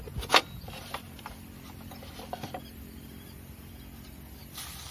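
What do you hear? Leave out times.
Handling noise as a paper coffee filter is fitted into a plastic coffee dripper on a glass server: paper rustling, small clicks and scrapes, and a few sharper knocks of the dripper and server on a wooden table, over a low steady hum.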